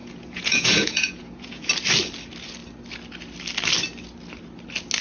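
Small knife slicing through crisp bok choy stalks against a ceramic plate: a short crunch about every second, five cuts in all.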